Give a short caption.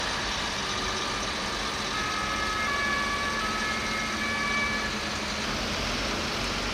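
Large farm tractors' diesel engines running as they drive along a city street.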